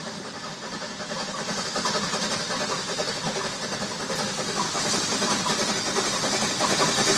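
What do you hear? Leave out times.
Peckett saddle-tank steam locomotive working a train of coaches, growing louder as it draws close and runs past.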